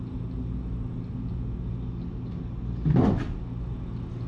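A door shutting once with a single sharp thump about three seconds in, over a steady low hum.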